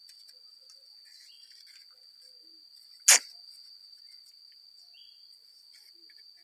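A steady high-pitched insect trill, typical of a cricket, runs unbroken, with a single sharp click a little over three seconds in.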